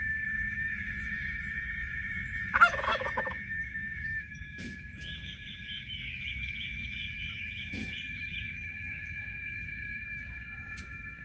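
Domestic turkey tom gobbling once, a short rattling call about two and a half seconds in, over a steady high-pitched drone.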